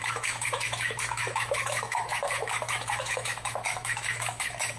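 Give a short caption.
Eggs being beaten with a utensil in a bowl.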